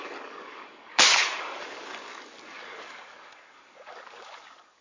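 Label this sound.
shotgun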